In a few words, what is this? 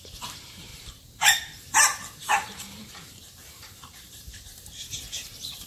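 dog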